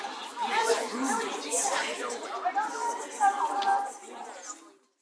AF Crowd Suprised Murmur 1
a crowd reacting to a suprise
crowd, murmur, surprise, whisper